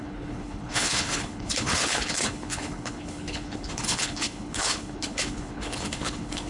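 Crumpled brown kraft paper crinkling and crackling under a cat as it shifts and twists its body on the sheet, in irregular bursts starting about half a second in.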